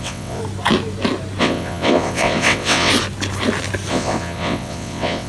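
Chunks of compressed powdered starch crunching and crumbling under fingers: a run of sharp, crisp crunches, loudest about two seconds in, thinning to fainter crackles near the end.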